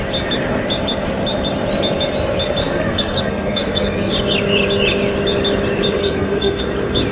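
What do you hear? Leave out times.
Birds chirping and singing, a dense run of short, quick, falling notes repeated throughout, faint over a steady low hum.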